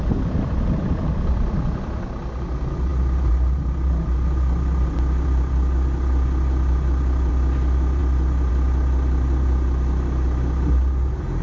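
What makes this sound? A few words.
pickup engine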